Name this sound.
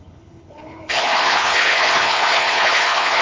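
electric drill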